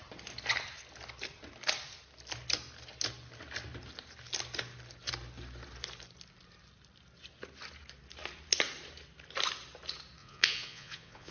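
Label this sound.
slime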